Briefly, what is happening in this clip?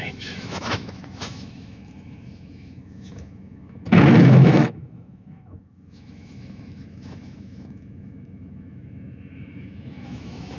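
Car road and wind noise while the car is moving.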